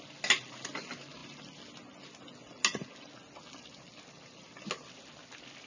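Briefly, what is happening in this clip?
Metal spoon stirring corned beef and vegetables in a metal pan, the food shifting under a steady faint hiss, with about six sharp clinks of the spoon against the pan's side spread through.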